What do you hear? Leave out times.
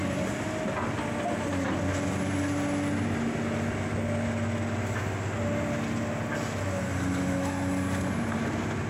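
Caterpillar high-reach demolition excavator working under load: diesel engine and hydraulic pump running steadily, with a whine whose pitch steps up and down as the hydraulics are worked.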